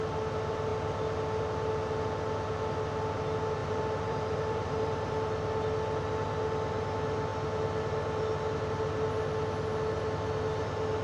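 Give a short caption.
SRT diesel-electric locomotive standing at the platform with its engine idling: a steady low hum and a steady whine.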